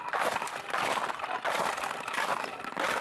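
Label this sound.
footsteps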